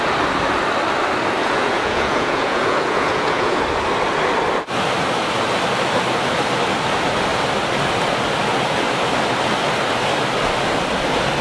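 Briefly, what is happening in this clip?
Steady rushing of a rocky mountain stream running over riffles and small rapids.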